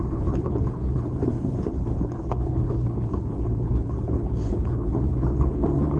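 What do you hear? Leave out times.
Motorcycle engine running under way, with a steady low rumble of engine and wind noise.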